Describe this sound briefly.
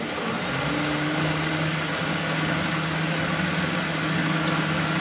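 Vitamix blender motor running at speed, puréeing a thick sauce of roasted red pepper, almonds and tomatoes.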